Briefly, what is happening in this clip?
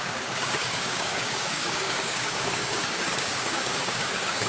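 Steady rush of running stream water.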